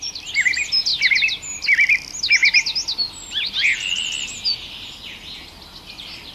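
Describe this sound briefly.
Forest birdsong.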